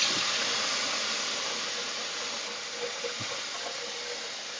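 Kitchen tap running a steady stream of water into a stainless steel bowl of raw chicken pieces in the sink, filling it for a second wash. A steady hiss of running water that grows gradually quieter.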